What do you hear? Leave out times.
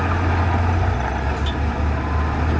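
Crawler bulldozer diesel engines running under load while pushing dirt, a loud steady low drone. The engine note shifts several times.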